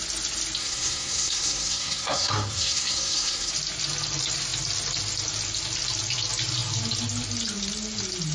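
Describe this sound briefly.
Whole Indian halibut sizzling and crackling steadily as it shallow-fries in hot oil in an aluminium kadai, with a couple of sharp knocks.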